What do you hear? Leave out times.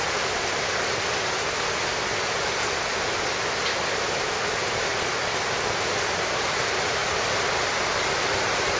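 Forest stream running, a steady even rush of water.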